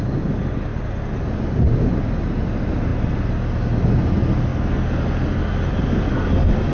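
Motorcycle running at a steady cruise while being ridden, its engine and the rush of the ride heard as a steady low rumble. There is a brief thump a little under two seconds in.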